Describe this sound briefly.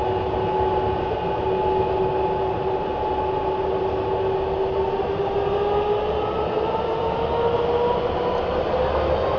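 Nagoya Municipal Subway N3000-series train running, heard from inside the car: a steady rumble of wheels on rails under a held traction-motor whine.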